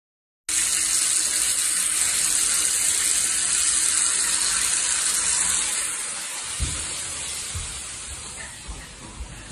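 Steady rush of water running from a tap, starting about half a second in and fading over the last few seconds.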